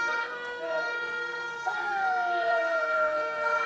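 A vehicle horn held down continuously, a steady two-note chord, with people shouting over it; one long shout falls in pitch through the second half.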